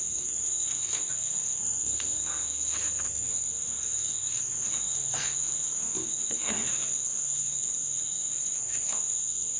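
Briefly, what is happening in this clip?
Crickets chirring in a steady, unbroken high-pitched drone. Scattered light knocks sound over it.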